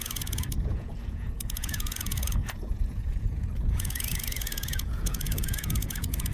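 Fishing reel being cranked in bursts: rapid, fast clicking with a wavering whine, pausing briefly a few times as a bent rod brings the line in.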